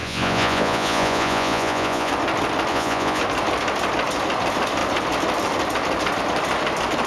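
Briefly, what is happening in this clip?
Mill machinery driven by a 40 hp Blackstone oil engine running.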